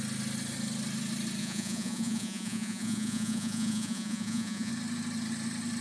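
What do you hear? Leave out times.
2019 Morgan Plus 4 110 Edition's four-cylinder GDI petrol engine idling steadily.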